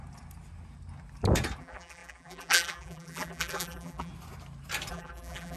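Ridden horse moving off, its metal tack jingling and clinking with a few hoof thumps: a heavy thump about a second in, a sharp clink just over a second later, and lighter clicks after it.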